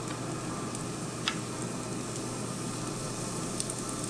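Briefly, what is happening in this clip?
Diced bell peppers and green onions sizzling steadily in hot oil in a nonstick frying pan, with a few sharp clicks as the knife scrapes more pieces off a wooden cutting board.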